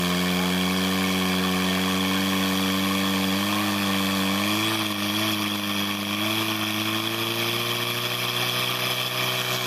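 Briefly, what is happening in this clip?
Portable fire pump engine running at full throttle.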